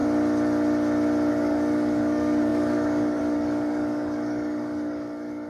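A boat's engine running steadily at a constant pitch, fading out near the end.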